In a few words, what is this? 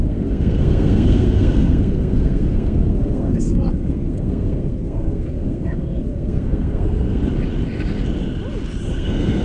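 wind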